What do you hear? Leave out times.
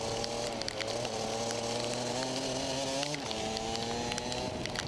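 Rotax DD2 kart's 125cc two-stroke engine under racing load.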